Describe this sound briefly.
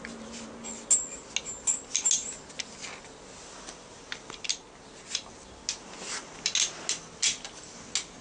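Small blocks of a desk block calendar clacking and knocking together and against a hard floor as a toddler handles and drops them: irregular sharp clicks.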